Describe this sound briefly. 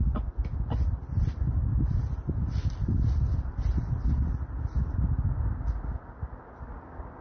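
Irregular low rumbling with a couple of sharp knocks as a heavy plywood board is lifted and shifted against the wooden sides of a compost bin.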